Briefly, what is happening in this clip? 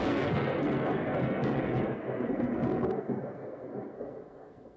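Thunder in a thunderstorm with rain.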